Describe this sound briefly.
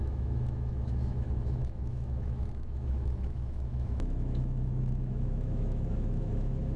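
Boat engine running underway, heard inside a small pilothouse cabin as a steady low drone.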